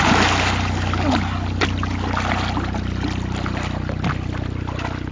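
A swimmer splashing into calm sea water off a boat's ladder, then swimming breaststroke away with soft, scattered splashes. A steady low hum runs underneath.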